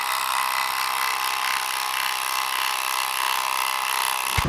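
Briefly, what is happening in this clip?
Milwaukee M12 FUEL impact driver hammering steadily under load as it drives a long screw into a wooden block.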